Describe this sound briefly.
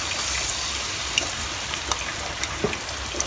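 Battered banana-flower pieces deep-frying in hot oil.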